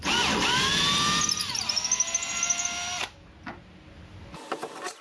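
Cordless drill-driver turning a screw in a mahogany deck beam: the motor whines up to speed, slows and drops in pitch about two seconds in, and stops a little after three seconds.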